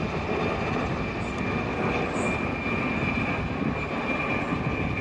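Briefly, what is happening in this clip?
Helicopter flying by, its engine and rotor noise with a faint high whine, slowly fading as it moves away.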